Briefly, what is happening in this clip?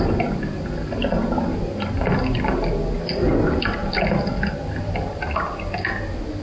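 Watermelon juice poured in a thin stream into a glass of ice cubes and fruit pieces: faint trickling and splashing with small irregular clicks.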